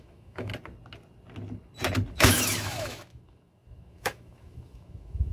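Cordless impact gun with a Torx T30 bit running for a little over a second to back out a plastic shield screw, its pitch falling as it winds down. A few light clicks of the tool being handled come before it and one sharp click after.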